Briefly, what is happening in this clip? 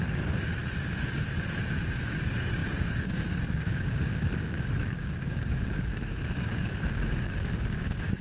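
Floatplane's engine and propeller running hard as the plane races across the water on its floats: a loud, steady drone with a steady high whine on top.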